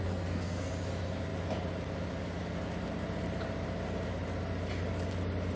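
Diesel machinery of a Japan Coast Guard patrol vessel running at idle alongside the quay: a steady, unchanging low drone with a deep hum.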